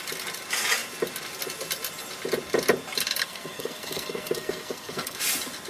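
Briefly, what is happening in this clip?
Screwdriver turning the clamp-lug screws inside the steel flue collar on top of a Morso Squirrel stove, nipping the collar down onto the stove top: runs of quick small metallic clicks and scrapes, with a few sharper clicks.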